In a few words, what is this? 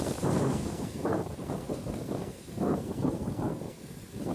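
wind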